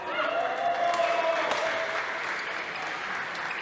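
Spectators applauding, with a few shouts in the first couple of seconds. It swells just after the start and slowly dies away.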